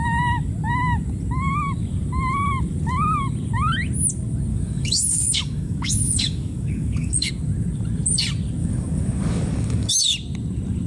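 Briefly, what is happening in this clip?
Infant macaque calling.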